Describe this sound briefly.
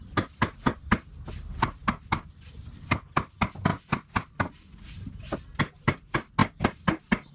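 Wooden baton pounding on the spine of a Dark Timber Devil's Horn camp knife, driving it through a log.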